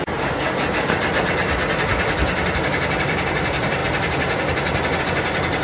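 Low-profile caged ceiling fan running: a steady whirring rush with a fast, even pulsing.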